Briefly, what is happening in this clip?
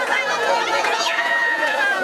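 Many people praying aloud at once, their voices overlapping in a continuous loud babble, with some rising and falling calls above it.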